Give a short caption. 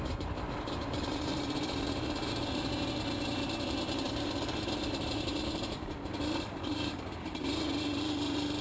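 Yamaha Banshee ATV's twin-cylinder two-stroke engine running under way on a single 2-into-1 carburettor conversion being tuned. It holds a steady throttle.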